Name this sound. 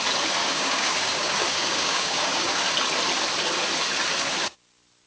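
running water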